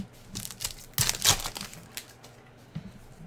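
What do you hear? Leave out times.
Basketball trading cards being flipped and slid one behind another in the hands: a string of soft clicks and light rustles.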